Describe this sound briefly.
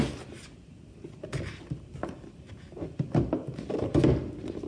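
A cardboard figure box with a plastic window being handled on a tabletop: knocks as it is set down and turned, and fingers rubbing and tapping the cardboard.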